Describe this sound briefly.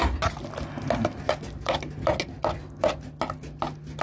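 Utensils clinking and knocking against dishes and pots.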